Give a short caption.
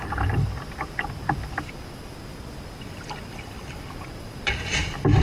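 Canoe in shallow water with faint water drips and trickles at the hull.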